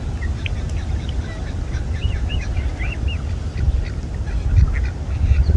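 Black swan cygnets peeping: a rapid string of short, high calls, several a second, over a steady low rumble, with a low thump a little before the end.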